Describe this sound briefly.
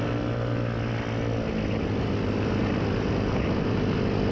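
Mini bike and scooter engines running together, revs swelling and easing a little.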